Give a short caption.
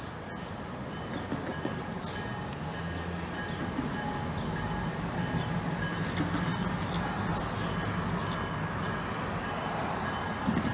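Diesel switcher locomotive running as it rolls slowly along a yard track, with a steady engine note and a few clunks from the wheels and couplings.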